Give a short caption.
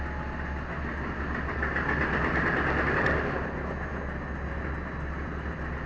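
A B-25 Mitchell's Wright R-2600 radial engine being started.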